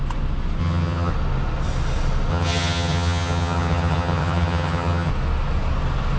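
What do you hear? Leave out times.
Semi truck's diesel engine running steadily at low speed, heard from inside the cab.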